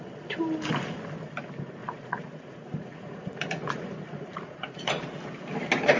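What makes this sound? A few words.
plastic packet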